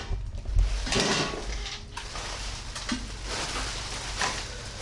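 Clear plastic packaging bags crinkling and rustling as they are pulled and unwrapped from metal mesh cooking accessories, with light clinks of the metal parts in between.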